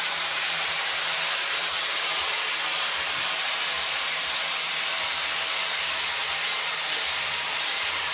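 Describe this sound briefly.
Heavy grinder grinding the inner back of an aluminum aftermarket wheel rim, taking off metal to clear the brake calipers.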